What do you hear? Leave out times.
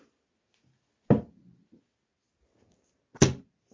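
A knife blade cutting and scraping through the packing tape and cardboard of a parcel box.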